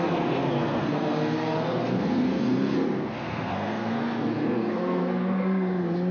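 Pre-war racing cars' engines running hard through a street-circuit corner, the engine notes rising and falling as they lift off and accelerate away; more than one car is heard at once.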